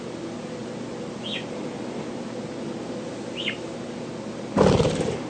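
Two short budgerigar chirps about two seconds apart, then near the end two loud bursts of rapid wing fluttering as the budgies take off.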